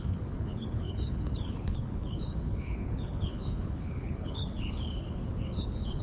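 Small birds chirping repeatedly in short, high calls, over a steady low background rumble, with a single sharp click about one and a half seconds in.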